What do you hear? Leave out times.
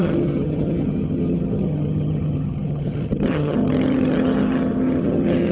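Yamaha YZ250F four-stroke single-cylinder motocross engine under hard riding, revving up and backing off over and over, its pitch climbing and dropping with each throttle opening and shift, heard from a helmet-mounted camera.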